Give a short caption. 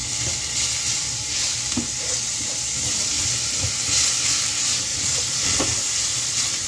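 Food sizzling steadily in a stainless steel frying pan.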